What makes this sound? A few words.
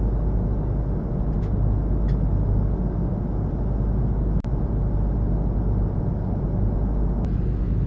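airliner cabin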